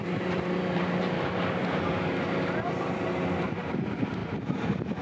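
Steady low hum of rail-yard machinery running, a constant pitch that fades out about four seconds in.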